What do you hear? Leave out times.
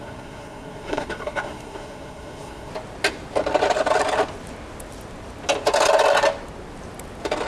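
Roof rake scraping heavy snow off the edge of a shingled roof in a dozen or so short, irregular strokes. It sounds faint and scratchy.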